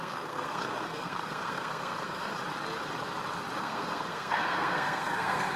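Radial engine of a Harvard-type trainer aircraft running as the plane taxis, a steady rough drone that grows louder about four and a half seconds in.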